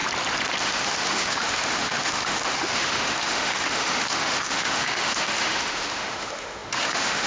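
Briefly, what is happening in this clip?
Rain falling: a steady hiss dense with small ticks of drops.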